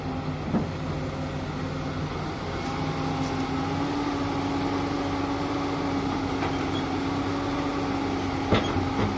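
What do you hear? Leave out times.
Hyundai 220LC crawler excavator's diesel engine and hydraulics running steadily under load while it digs and swings earth.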